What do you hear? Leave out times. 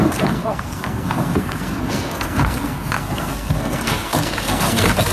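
Plastic sit-on-top kayak being dragged up a riverbank, its hull scraping and knocking over the ground and undergrowth in uneven bumps.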